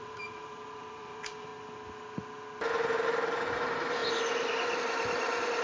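A metal lathe is switched on about two and a half seconds in and its spindle and chuck run steadily, with a constant hum and whine from the drive. Before that there is only quiet shop hum and a couple of faint clicks.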